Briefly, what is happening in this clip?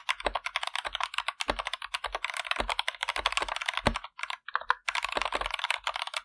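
Fast, continuous typing on an Anne Pro 2 60% mechanical keyboard with stock Kailh Box Red linear switches: a dense stream of key clacks.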